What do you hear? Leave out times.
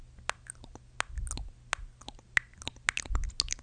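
Wet kissing and lip-smacking sounds made right against a microphone, ASMR-style: many sharp, irregular clicks and smooches over a low rumble.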